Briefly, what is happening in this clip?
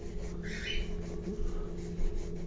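Pencil scratching on paper in quick, repeated sketching strokes, over a steady low hum.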